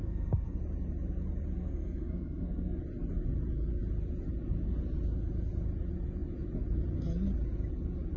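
Steady low rumble of a swollen, fast-flowing floodwater river, with no distinct separate events.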